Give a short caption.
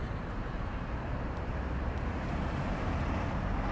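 Road traffic on a street.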